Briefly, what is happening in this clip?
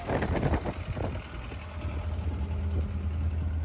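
Bobcat 743B skid steer's engine running as the machine drives and turns.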